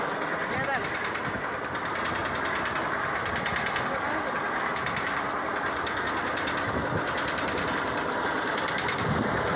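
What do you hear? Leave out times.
A home-built flywheel machine running: a large spoked wheel driven through a crank and connecting rod, giving a steady, loud mechanical clatter and knocking.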